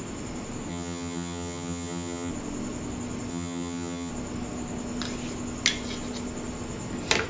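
A steady low hum, with a few light clicks of a table knife from a little past halfway, and two sharper clinks near the end as the knife is put down.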